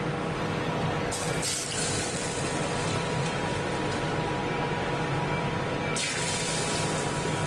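Water running steadily from a tap, with the flow growing brighter about a second in and again past the middle.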